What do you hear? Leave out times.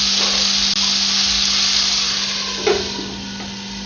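Chicken pieces and sliced red onion sizzling in a frying pan, stirred with a wooden spatula that knocks against the pan several times.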